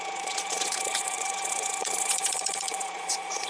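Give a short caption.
A coloured pencil tapping and scratching on paper.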